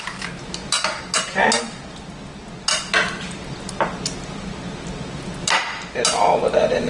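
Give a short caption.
Metal fork clinking and scraping against a plastic measuring cup and a glass baking dish as a cream-and-egg mixture is worked out of the cup and stirred over sliced zucchini: a dozen or so sharp, irregular clicks.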